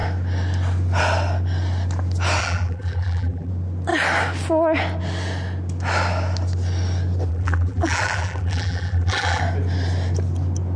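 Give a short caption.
A woman breathing hard and forcefully under exertion during one-legged pistol squats.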